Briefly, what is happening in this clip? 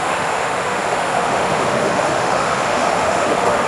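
Steady outdoor ambience: a constant high-pitched drone of tropical insects over an even background hiss.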